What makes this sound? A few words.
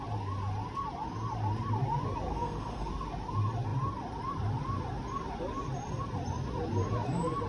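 police siren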